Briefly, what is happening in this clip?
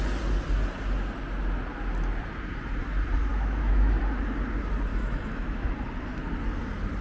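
Steady road traffic on a busy city street.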